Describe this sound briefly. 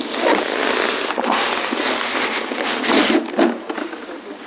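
Handling noise as a drone's polystyrene foam carrying case is lifted out of its cardboard box: foam scraping and rubbing against cardboard, with a few light knocks.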